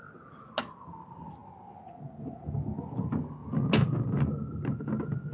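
A siren wailing, its pitch sliding slowly down and back up, with a few sharp knocks, the loudest about three and a half seconds in.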